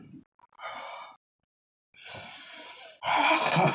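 A man breathing hard through his mouth against the burn of very spicy chicken wings: short breaths, a long hissing exhale, then a louder voiced sigh near the end.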